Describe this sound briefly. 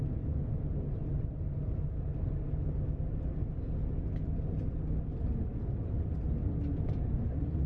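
Bus interior on the move: steady engine and road rumble, with the engine's pitch stepping up and down as it changes speed.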